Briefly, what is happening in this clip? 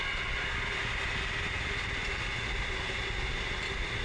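Steady mechanical hum with a faint high whine and low rumble: the running ambience of an indoor electric go-kart track, karts and hall machinery heard from a kart stopped in the pit lane.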